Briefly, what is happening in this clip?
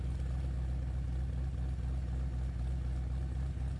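2010 Camaro's V8, with a Magnacharger TVS 2300 supercharger, a stage 2 cam and Doug Thorley mid-length headers and exhaust, idling steadily without revving.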